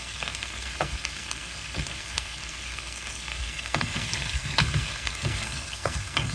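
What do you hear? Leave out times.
Sliced potatoes and sausages sizzling in oil and butter in a frying pan, stirred with a wooden spatula that scrapes and knocks against the pan.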